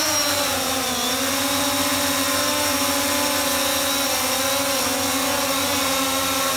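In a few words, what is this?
drone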